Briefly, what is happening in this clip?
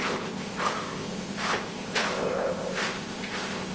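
Steady electrical hum, with soft rustling and a few scattered thumps from the feet and clothing of a person performing the Wing Tsun Biu Tze form.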